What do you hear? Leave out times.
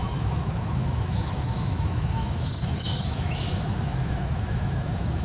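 Insects calling steadily in the surrounding vegetation: a constant high hum.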